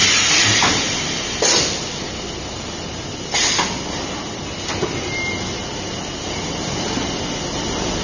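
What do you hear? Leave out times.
Compressed-air hissing from a double-station HDPE bottle blow molding machine in its cycle.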